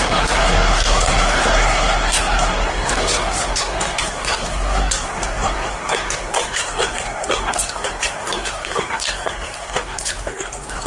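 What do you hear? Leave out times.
A person chewing and crunching food close to the microphone, with many short, wet clicks of the mouth.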